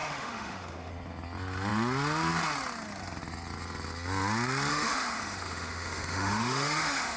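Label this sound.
hedge trimmer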